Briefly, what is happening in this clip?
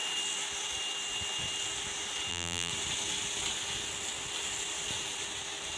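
Shop vacuum running steadily through a cyclone dust separator, sucking up sawdust and dirt from a tile floor: a constant motor hum and whine over the rush of air.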